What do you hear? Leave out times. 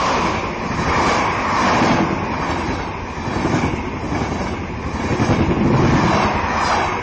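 Train passing.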